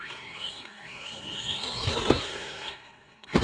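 Arrma Big Rock RC monster truck's electric motor and geartrain whining up in pitch under throttle: two short rising bursts, then a long climbing whine, on a new gear mesh that is running well. A sharp thump comes near the end.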